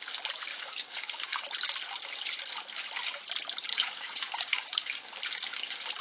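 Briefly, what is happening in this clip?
Water trickling and splashing steadily into a garden fish pond, a continuous fine patter that does not change.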